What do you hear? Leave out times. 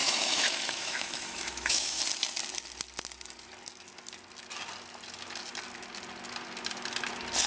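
Smoking-hot oil poured from a small saucepan onto whole fish in foil, sizzling hard as it crisps the skin.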